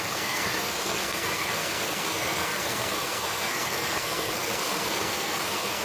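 Steady, even hiss of background noise, with one faint knock near the end.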